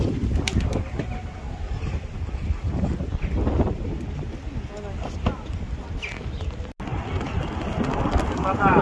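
Wind buffeting the microphone in low gusty rumbles, with indistinct voices of people talking in the background.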